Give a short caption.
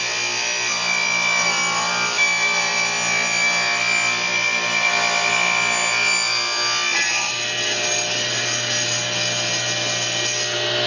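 Sears Craftsman radial arm saw running with a steady high whine, its blade ripping a 3/8-inch-thick pine board into 3/8-inch strips.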